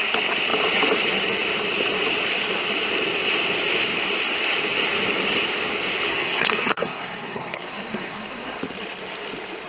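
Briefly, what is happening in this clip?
Wind and water rushing past a sailing Hobie Cat 16 catamaran, heard muffled and boxy through a camera's waterproof case.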